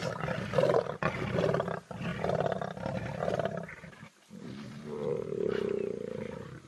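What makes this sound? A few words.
lion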